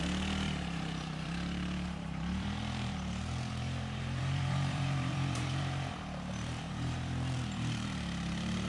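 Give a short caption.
Off-road go-kart's small engine running as it is driven over a dirt trail.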